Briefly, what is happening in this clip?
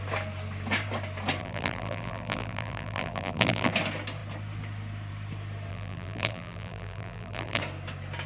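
S160 excavator's diesel engine running at a steady hum.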